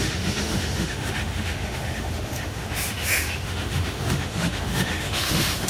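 A man crying hard: sobbing with heavy, gasping breaths, strongest a little past halfway and near the end.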